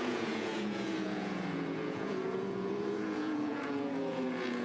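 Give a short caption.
Several endurance-racing superbikes at full race pace, their engines rising and falling in pitch as they accelerate, shift and brake, with more than one bike heard at once.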